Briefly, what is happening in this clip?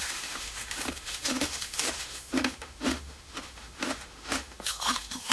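Close-up chewing of a crunchy, icy, crumbly sweet food: irregular crunches and bites follow one another throughout.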